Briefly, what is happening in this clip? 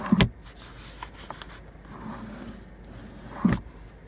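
Handling knocks and rustles from a car's centre-console storage compartment.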